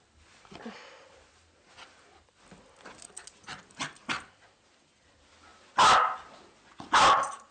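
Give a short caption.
Sealyham terrier barking at a tennis ball held up for him: three loud, sharp single barks.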